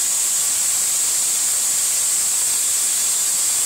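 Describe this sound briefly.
Corded electric drill spinning an engine exhaust valve while 80-grit sandpaper is held against it to sand off carbon: a loud, steady hiss with a faint whine from the drill motor, unchanged throughout.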